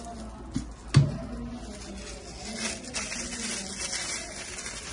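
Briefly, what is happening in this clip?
Stainless steel shaker cups being handled.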